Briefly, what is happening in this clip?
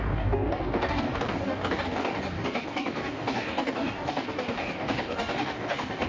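Indian express passenger train of LHB coaches passing close at speed.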